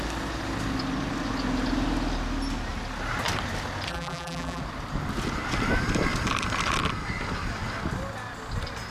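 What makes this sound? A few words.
bus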